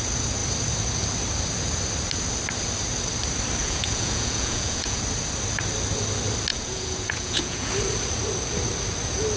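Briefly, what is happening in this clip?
Steady high-pitched chorus of insects.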